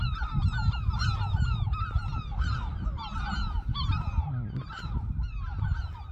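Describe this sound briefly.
Seagulls calling nonstop, many short overlapping cries from several birds at once, over a steady low rumble.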